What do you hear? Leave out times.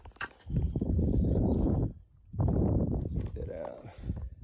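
Footsteps crunching through dry grass and brush, a scatter of faint crunches and snaps.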